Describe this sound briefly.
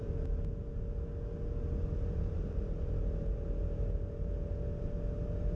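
Alfa Romeo Stelvio 2.0 turbo four-cylinder heard from inside the cabin at full throttle. First it holds a steady engine drone with heavy wind and road noise near its top speed.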